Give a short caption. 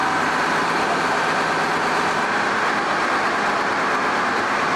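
The engine of a large Hyster forklift, the kind that carries the shuttle main engine installer, running steadily, with a dense mechanical hum and several held tones.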